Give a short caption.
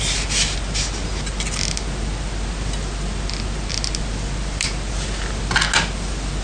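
Soft rustling and light clicks of cables being handled.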